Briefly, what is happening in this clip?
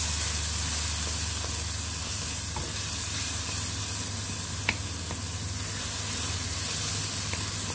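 Onion and tomato masala sizzling in a metal kadai as a wooden spatula stirs it, with scattered light taps and scrapes of the spatula against the pan. A steady low hum runs underneath.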